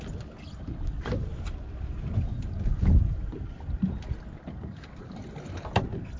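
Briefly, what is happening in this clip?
Wind gusting over the microphone on an open fishing boat, an uneven low rumble that swells and fades, with water against the hull and a few light clicks and knocks scattered through.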